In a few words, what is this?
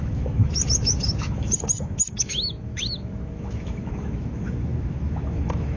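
tit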